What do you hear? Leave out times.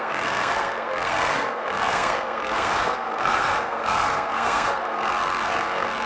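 Dodge Challenger doing a burnout: engine held at high revs while the rear tyres spin and smoke.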